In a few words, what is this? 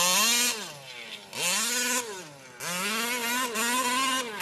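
RC car engine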